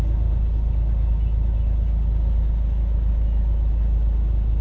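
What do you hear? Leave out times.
Semi truck's diesel engine and tyres heard from inside the cab at highway speed: a steady, loud low drone that holds even throughout.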